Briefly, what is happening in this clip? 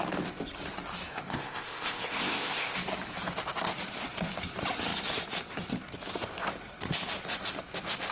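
Cardboard packaging being handled: a box sleeve sliding off, paper and cardboard rustling and scraping, with knocks and clicks of the box and a fabric backpack being lifted out.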